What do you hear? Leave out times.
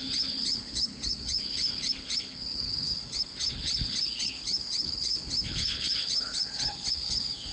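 Insect chirping in a fast, steady pulse that keeps up without a break, with softer irregular chirps now and then.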